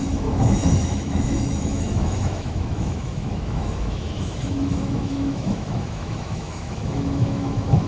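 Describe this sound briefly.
Interior of a moving MTR East Rail Line R-train: a continuous low rumble of wheels on track.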